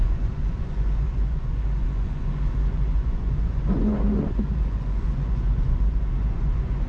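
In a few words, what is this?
car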